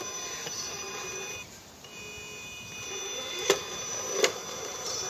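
RC rock crawler's electric motor and geartrain whining under load as it climbs, cutting out for a moment about one and a half seconds in and then resuming. Two sharp knocks come about a second apart midway, as the truck bumps against rock.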